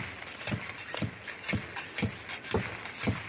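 Curved machete blade chopping at a thin tree trunk: about eight short, sharp strikes at roughly two a second.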